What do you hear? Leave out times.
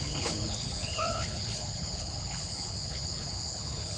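Steady insect chorus in tropical forest, a continuous high-pitched buzz at two pitches.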